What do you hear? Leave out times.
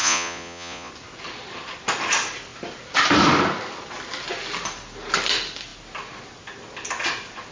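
Scattered light clicks and knocks.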